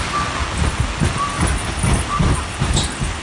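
Footsteps on the tree house's carpeted platform: a few dull thumps, the loudest two close together in the middle, with a few short faint high calls in the background.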